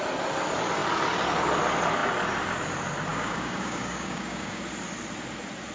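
A road vehicle passing by: its running noise swells to a peak about one and a half seconds in, with a low hum, then slowly fades away.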